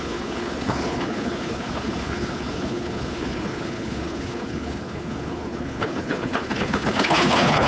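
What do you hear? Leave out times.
Traffic and heavy construction vehicles on a wet city street: a steady engine drone under tyre noise.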